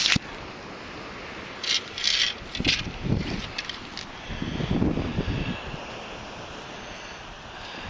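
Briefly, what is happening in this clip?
Wind buffeting the microphone over a steady wash of beach surf.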